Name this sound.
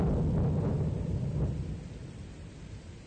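thunder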